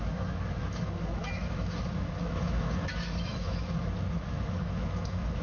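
Hot oil sizzling in a wok of frying battered cempedak, over a steady low rumble, with a few light clinks and scrapes of a metal slotted strainer against the wok as the fried pieces are drained.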